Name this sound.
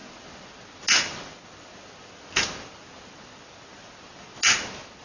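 lighter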